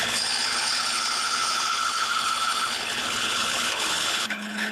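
Laguna 14X bandsaw running with a thin quarter-inch blade, cutting a short kerf into a board, with a higher whine while the blade is in the wood. A click comes just before four seconds in, then the running noise drops sharply, leaving a quieter, lower hum.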